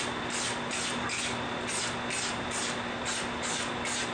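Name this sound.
spray can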